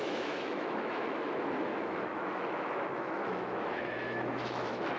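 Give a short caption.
Battle din of artillery and gunfire.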